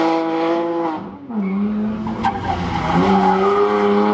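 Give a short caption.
Rally car engine revving hard, its pitch dropping and climbing again several times as the driver lifts and changes gear.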